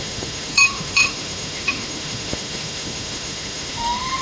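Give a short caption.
A domestic cat meowing.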